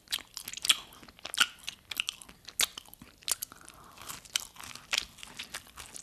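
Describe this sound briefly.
Close-up eating of pan-toasted garlic butter bread.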